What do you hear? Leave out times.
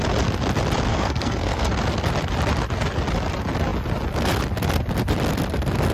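Wind buffeting the microphone over a speedboat's twin outboard engines running at full speed, about 90 mph, a dense steady noise with irregular gusty thumps.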